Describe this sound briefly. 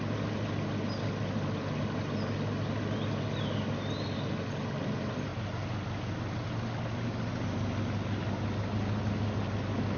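Toyota HiAce van's engine running steadily at low speed as it edges through a shallow stream, over the rush of the stream's water.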